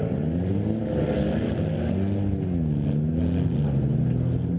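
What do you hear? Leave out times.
A demolition derby car's engine, heard from inside the car, revving up and down over and over as it drives and reverses. A few sharp bangs from hits and collisions cut through it.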